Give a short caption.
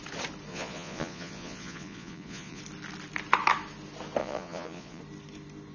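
Bubble wrap and plastic packaging crinkling as small tricycle parts are unwrapped by hand, with irregular clicks and clinks of hard plastic and metal parts knocking together, over a steady background hum.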